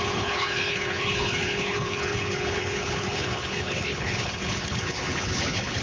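Passenger bus cabin noise while the bus is moving: loud, steady engine and road noise with a steady droning tone running through it.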